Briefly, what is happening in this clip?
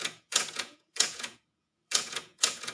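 Keys of a Singer Companion 1000 manual typewriter clacking in quick runs of strokes with short pauses between them.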